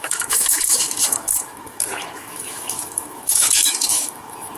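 Soaked raw biryani rice spooned and tipped into a metal rice-cooker pot, with clinks and rattles of the utensil against the metal in two bouts, the second about three and a half seconds in.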